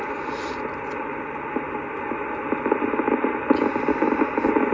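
Static hiss from a Yaesu FTdx5000MP's speaker, tuned to a 10-meter FM repeater on 29.620 MHz whose signal is fading. It is a steady rush of noise with faint crackles, and it cuts off abruptly near the end.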